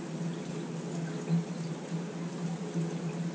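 Steady noise of rain and running water, with a low hum underneath that wavers in strength.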